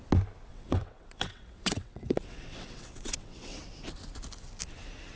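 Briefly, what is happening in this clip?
Forged steel knife blade slicing through sheets of paper.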